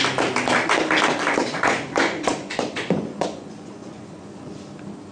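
Sharp percussive hits, about three to four a second and unevenly spaced, each with a short ringing tail; they stop about three and a half seconds in, leaving a faint low hum.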